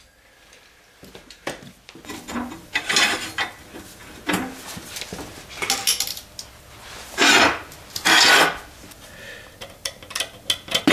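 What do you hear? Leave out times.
Long-handled gas torch hissing steadily as its flame heats steel rebar for bending.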